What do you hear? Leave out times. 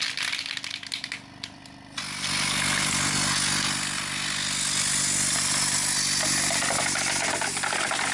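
Thomas dual-piston oil-less vacuum pump running with a steady mechanical hum.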